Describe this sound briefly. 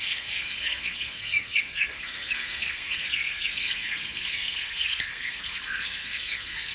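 A dense chorus of many small birds chirping and calling together.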